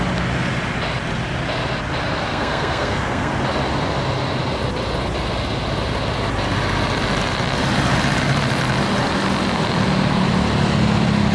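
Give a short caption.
Jet airliner on low final approach, a Super Air Jet Airbus A320-family jet: a loud engine roar that builds and passes over.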